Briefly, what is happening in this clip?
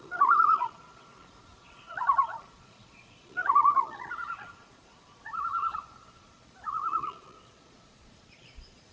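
Common loon calling across open water.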